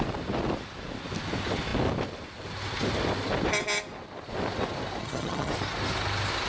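FTF truck's diesel engine running as the truck pulls away slowly, with one short air-horn toot about three and a half seconds in.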